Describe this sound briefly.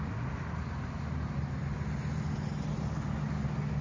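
Lamborghini Gallardo Spyder's V10 revved in quick blips, several in a row, with sharp pops around the tops of the revs.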